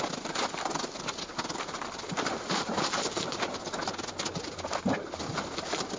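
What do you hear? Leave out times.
Deer hide being pulled off a hanging carcass by hand.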